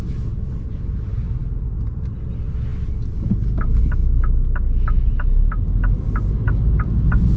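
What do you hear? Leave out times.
Steady low road and tyre rumble from inside a 2021 MINI Cooper S E Countryman plug-in hybrid under way.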